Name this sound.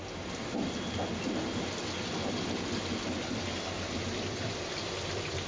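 shower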